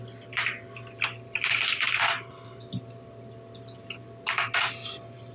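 Typing on a computer keyboard: irregular short runs of key clicks with pauses between, the busiest run about two seconds in.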